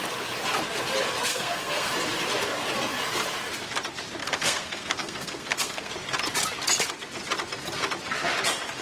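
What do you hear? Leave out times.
Old stationary engines running with a dense mechanical clatter.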